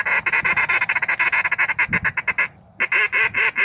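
Duck call blown close by in a fast, even run of quacking notes, several a second, for over two seconds, then a short second run of about seven notes after a brief pause, calling to an incoming duck.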